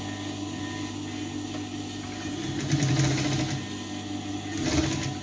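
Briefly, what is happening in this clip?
Sewing machine stitching in two short runs.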